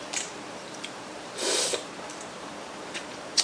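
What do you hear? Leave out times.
Crab leg shell being cracked and picked apart by hand: scattered sharp crackles and clicks.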